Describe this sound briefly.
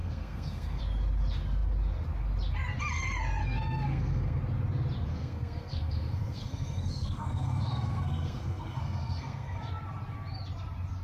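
Rooster crowing several times over a low steady rumble.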